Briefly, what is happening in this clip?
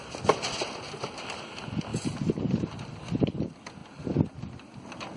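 Tyvek sail fabric crackling and rustling as the wind works it, with scattered clicks from handling and footsteps.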